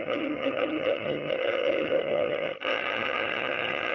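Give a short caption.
Single-sideband voices of distant amateur radio stations coming through an HF transceiver's speaker, thin and narrow-sounding over steady static hiss.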